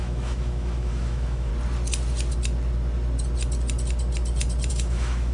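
Grooming shears snipping through a Bichon puppy's fur as its head is scissored: a few separate snips about one and a half seconds in, then a quick run of several snips a second for nearly two seconds.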